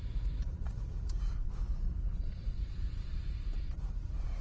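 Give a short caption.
Steady low rumble of a car cabin while stopped in traffic.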